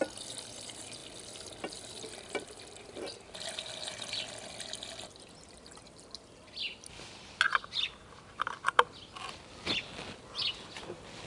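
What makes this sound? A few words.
pouring liquid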